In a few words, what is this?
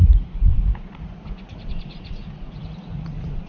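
fishing reel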